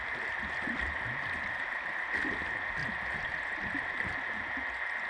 Klaipėda, Lithuania, underwater machinery
hydrophone recording. a lot of engine's sounds underwater
5 May 2016